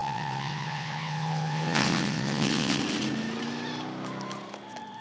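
The Bluesmobile, an ex-police Dodge Monaco with a 440 V8, accelerating hard. The engine note climbs steadily in pitch, and the tyres squeal as it pulls away, with a squeal near the start and another near the end.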